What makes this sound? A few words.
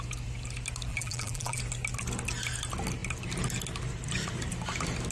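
water splashing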